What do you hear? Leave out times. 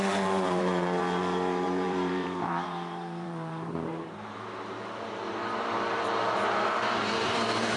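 A Lada 2107 Group A rally car's four-cylinder engine running hard at speed, its pitch dipping and climbing repeatedly as the driver works the throttle through the bends.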